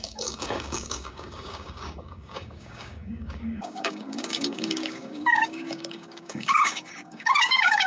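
Crisp panipuri shells crunching as they are bitten, chewed and cracked open for filling, with small crackles throughout. A few short, high-pitched voice sounds come near the end.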